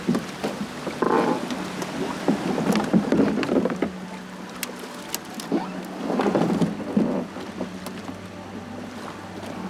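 Canoe being pushed through a tangle of dead branches: wooden paddle knocks and sticks scraping along the hull, many sharp knocks and scrapes, growing quieter in the last couple of seconds.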